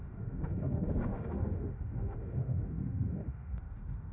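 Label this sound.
golf club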